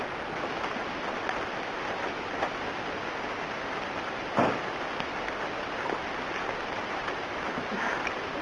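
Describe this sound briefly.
Steady light patter of water drops.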